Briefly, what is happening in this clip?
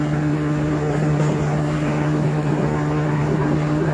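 A steady low hum with a constant background rumble that does not change.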